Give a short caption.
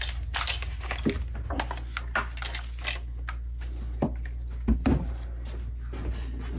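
A nylon sling's buckles and hooks and the AK pistol being handled on a padded workbench as the sling is fitted: scattered clicks, rattles and knocks of metal and plastic.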